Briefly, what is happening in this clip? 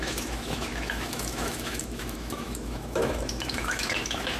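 Paper towels rustling and crinkling as they are pressed onto sous-vide chicken wings on a paper plate to blot them dry.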